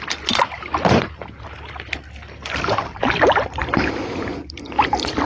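A small boat being paddled through calm water: several irregular paddle strokes splashing and sloshing.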